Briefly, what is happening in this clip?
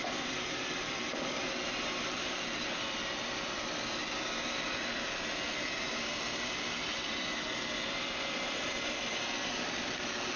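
iRobot Roomba 560 robot vacuum running steadily, its motor and brushes whirring.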